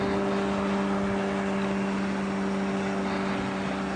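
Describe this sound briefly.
Electric outrunner motor (Turnigy Rotomotor 1.60) and 20x6 propeller of a quarter-scale SIG Piper Cub RC plane droning steadily in flight.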